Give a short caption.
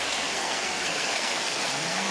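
River water flowing steadily, an even rush and burble of current over the riverbed.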